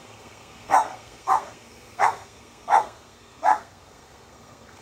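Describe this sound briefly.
A dog barking repeatedly.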